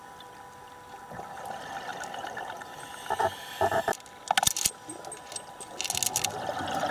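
Scuba diver breathing through a regulator underwater: short hissing inhalations and rushes of exhaled bubbles. Two sharp hisses come a little past the middle, and a longer bubbling rush builds near the end.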